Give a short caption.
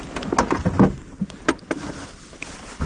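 Irregular knocks, taps and a few heavier thumps as fishing tackle and freshly caught horse mackerel are handled against the tube of an inflatable boat while the fish are taken off a multi-hook rig.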